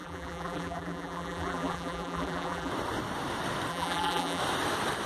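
Sea waves washing over shoreline rocks: a steady rushing that swells gradually.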